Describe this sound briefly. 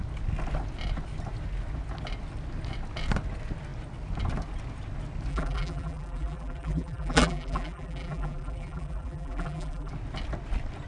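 Bicycle riding along a paved path: a steady low rumble from the ride.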